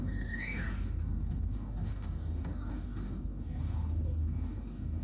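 Steady low rumble and hum inside a suburban train carriage, with faint chatter from other passengers. A brief high-pitched sound comes about half a second in.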